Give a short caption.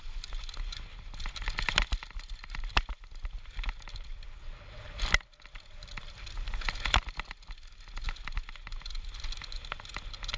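Downhill mountain bike ridden fast down a dirt trail: tyres rolling over dirt and gravel while the chain and frame rattle and clatter over bumps, with wind buffeting the microphone.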